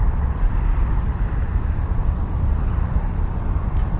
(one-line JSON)
{"title": "Kerpen-Buir, Deutschland - walk on A4 motorway", "date": "2013-08-27 20:20:00", "description": "short walk on the new A4 motorway, which will be shifted south soon because of the extension of the Hambach lignite opencast mine. a heavy duty train is passing nearby, behind an earth wall. the coal train line seems already functional.\n(Sony PCM D50, DPA4060)", "latitude": "50.87", "longitude": "6.59", "altitude": "98", "timezone": "Europe/Berlin"}